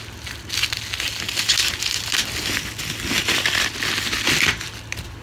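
Plastic wrapping crinkling and tearing as a shift knob is unwrapped by hand, in irregular rustles with a couple of sharper crackles about two and a half and nearly five seconds in. It goes quiet in the last second.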